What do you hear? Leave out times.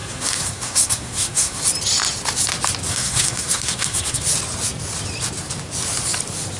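Crayon scratching on paper in irregular, scratchy strokes, with sheets of paper rustling, over a steady low hum.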